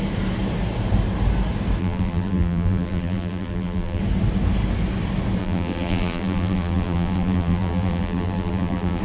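Car engine and tyre rumble, heard from inside the car while driving slowly through town streets: a steady low drone with a constant hum.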